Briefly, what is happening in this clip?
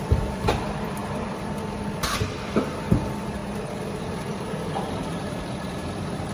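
Sealpac 610 automatic traysealer running.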